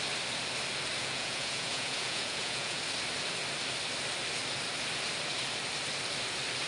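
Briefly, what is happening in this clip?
Heavy rain falling steadily on leaves and a house roof, with water streaming off the roof edge.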